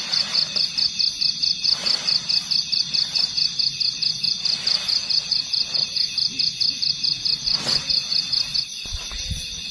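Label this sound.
cricket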